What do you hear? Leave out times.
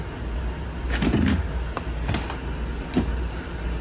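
Plastic VHS clamshell cases being handled: scattered light clicks and taps.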